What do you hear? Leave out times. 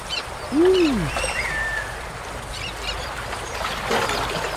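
Outdoor crowd ambience.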